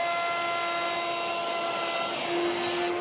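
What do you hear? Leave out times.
Einhell plunge router's motor whining at speed on a wooden cutting board.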